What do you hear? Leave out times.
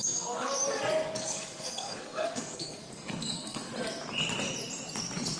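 Basketball game in a large gym: sneakers squeaking sharply and often on the hardwood court as players run the floor, the ball bouncing, and players calling out.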